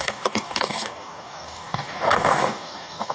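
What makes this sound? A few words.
taps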